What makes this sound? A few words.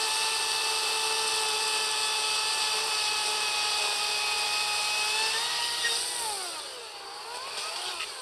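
chainsaw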